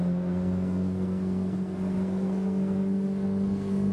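Speedboat engine running steadily at speed while towing a tube, its note creeping slightly higher in pitch, over a steady rushing noise.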